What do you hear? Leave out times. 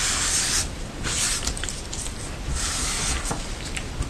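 A cotton pad wiping and rubbing over the leather panel of an antique bellows while the leather is treated: a series of soft, uneven brushing strokes.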